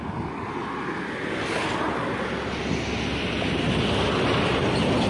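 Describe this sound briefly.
Traffic passing over a road bridge.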